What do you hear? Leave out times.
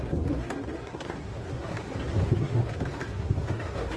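Steady rain falling, an even hiss of drops throughout.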